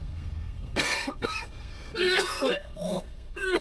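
A man coughing hard in a run of rough coughs, starting about a second in and coming in several fits, over the low hum of a car's engine inside the cabin.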